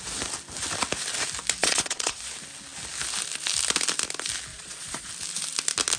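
Plastic bubble wrap being crumpled and scrunched in the hands, a dense run of crinkling and crackling with many sharp clicks. A single louder knock comes just after the start.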